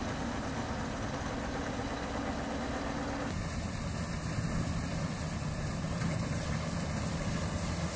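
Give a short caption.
Diesel engine of a GAM crawler combine harvester running steadily, its threshing machinery turning.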